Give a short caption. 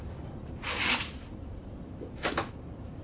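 Steady low airliner cabin hum.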